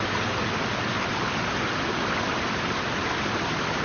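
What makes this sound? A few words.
ambient noise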